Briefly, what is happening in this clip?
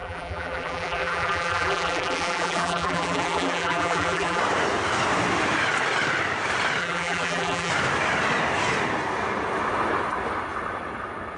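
Amtrak passenger train of Amfleet coaches passing at speed.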